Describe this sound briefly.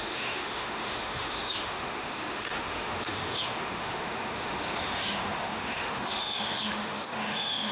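Small birds chirping and calling, many short high notes scattered throughout, over a steady background hum of outdoor noise.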